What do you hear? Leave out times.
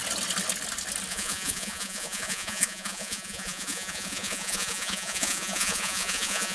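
Steady rush of water splashing into a koi holding tank, with a low steady hum underneath.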